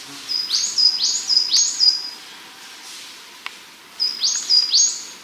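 A small songbird calling in two quick runs of high notes, each note sweeping up and then held briefly, over a faint steady woodland hiss.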